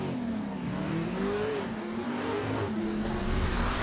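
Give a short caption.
An engine revving in repeated throttle blips, its pitch rising and falling several times.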